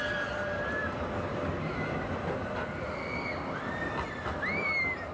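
Funfair crowd noise with voices shouting and shrieking from the rides, rising and falling. A Grenoble TFS tram rolls past on its rails in the second half.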